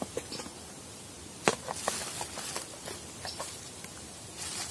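Camping gear being handled: scattered light clicks and knocks, the sharpest about one and a half seconds in, then a plastic bag rustling near the end.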